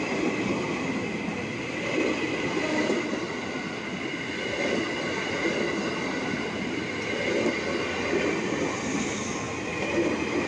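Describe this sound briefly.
JR 205 series electric commuter train (KRL) running past close by at speed: a steady rumble of steel wheels on the rails.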